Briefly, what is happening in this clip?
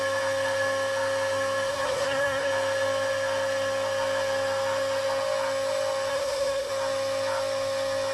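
Home-built CNC router's spindle motor whining steadily as the bit mills into a fibreboard (MDF) sheet.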